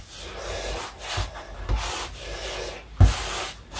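Hands kneading pizza dough on a floured granite worktop: faint rubbing and pressing of the dough against the stone, with one sharp knock about three seconds in as the dough is pushed against the counter.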